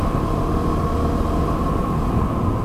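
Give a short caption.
TVS Apache 200 motorcycle running under way.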